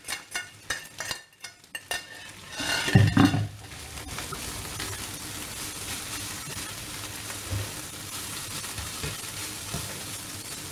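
Mashed carrot scraped off a plate into a frying pan, with a few clinks and scrapes, then, from about three and a half seconds in, a steady sizzle of onion, garlic and carrot frying in oil while a whisk stirs them.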